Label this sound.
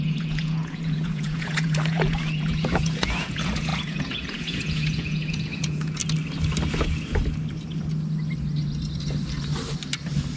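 trolling motor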